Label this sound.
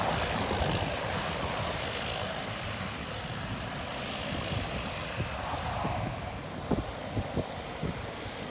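aircraft engine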